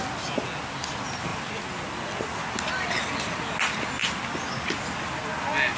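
Distant voices over open-air background noise, with a few sharp clicks; the loudest two come close together about three and a half seconds in.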